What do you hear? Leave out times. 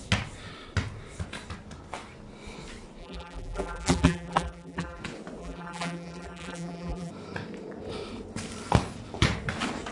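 A small football being kicked along pavement and bouncing off it: a run of irregular sharp thuds and taps, mixed with footsteps.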